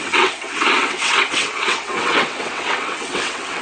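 Close-up chewing of small crisp Koala's March biscuits with white chocolate filling: irregular crunches and mouth noises, several a second.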